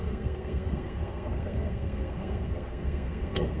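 Steady low rumble of a car's idling engine heard from inside the cabin, with a short click about three and a half seconds in.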